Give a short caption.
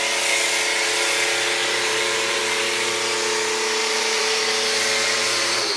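Compact WAP Ágil electric pressure washer running steadily under load, driving a snow foam lance, with the hiss of foam spraying out.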